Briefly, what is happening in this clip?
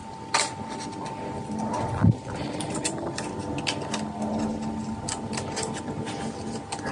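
Scissors snipping through paper: many faint, short clicks of small cuts.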